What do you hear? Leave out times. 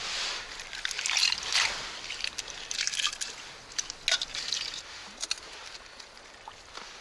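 Wet seaweed squelching and crackling, with mussel shells clicking against each other, as hands pull mussels off a seaweed-covered rock at low tide. The sound comes in irregular bursts.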